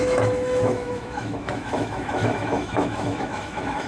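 Wooden spatula stirring and scraping thick, foamy homemade condensed milk in a nonstick pan off the heat, in repeated soft strokes about twice a second.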